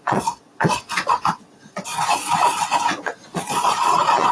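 Pestle working thyme leaves into powder in a small mortar: a few sharp taps, then from about two seconds in a steady scraping grind.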